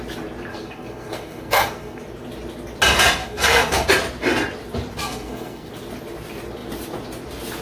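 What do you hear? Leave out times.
Aluminium cooking pots and their lids clanking as they are handled on the stovetop.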